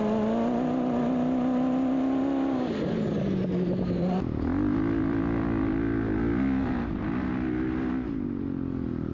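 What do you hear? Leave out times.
Dirt bike engine under hard throttle across sand, its pitch climbing and dropping again and again as it revs and shifts, with wind rush. The engine note jumps abruptly a few times.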